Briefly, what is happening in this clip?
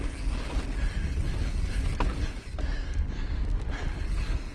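Mountain bike descending a rocky dirt singletrack: tyres rolling and the bike rattling over rocks, with a steady wind rumble on the camera microphone.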